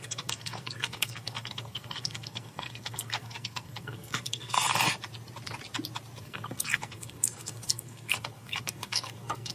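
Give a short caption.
Close-up eating sounds: a person chewing and biting food, including crispy fried pork, with many small clicks and a few louder crunchy bursts. A faint low hum sits underneath.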